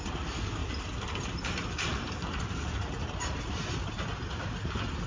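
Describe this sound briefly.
Freight train cars rolling past on the rails: a steady low rumble with scattered sharp clicks of wheels over the track.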